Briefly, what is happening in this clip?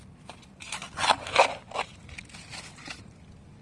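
Small shovel digging into dry leaf litter and soil, crunching and scraping in several bursts of strokes with short pauses between them.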